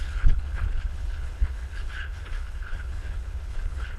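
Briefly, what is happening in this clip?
Low, muffled rumble of wind and body movement on a GoPro sealed in its underwater housing, which deadens outside sound, with a few dull knocks of the camera being jostled.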